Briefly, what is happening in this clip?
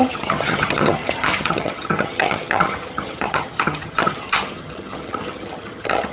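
A stirring stick tapping and scraping around a plastic bowl as slime is mixed, giving irregular clicks and knocks.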